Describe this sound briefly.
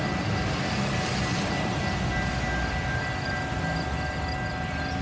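Metra commuter train with an MP36 diesel locomotive coming in: a steady low engine rumble with a few steady whining tones over it.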